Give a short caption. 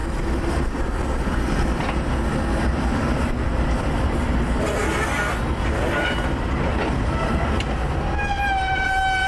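Several Union Pacific diesel-electric locomotives passing close by, their engines running with a heavy steady rumble over the noise of wheels on rail.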